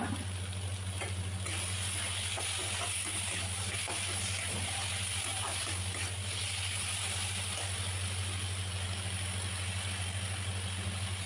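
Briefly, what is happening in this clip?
Spinach leaves and potato pieces sizzling in a hot kadai while a spatula stirs and scrapes them.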